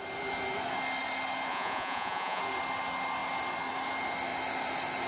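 Handheld hairdryer blowing hot air, coming up to full speed in the first half second and then running steadily with a faint high whine. It is heating the thick vinyl of a statue's tail joint to soften it.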